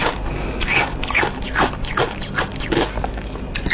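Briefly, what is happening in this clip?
Hard frozen shaved ice being bitten and chewed, a dense, continuous run of crisp crunches.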